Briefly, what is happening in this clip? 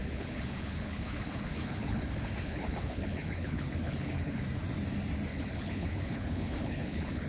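Norfolk Southern mixed freight train's cars rolling past close by: a loud, steady rumble of steel wheels on the rails.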